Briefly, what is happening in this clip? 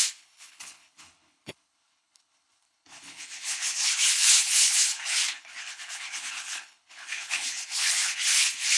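A sheet of sandpaper rubbed by hand over a plastered wall, in several bouts of quick scratchy strokes.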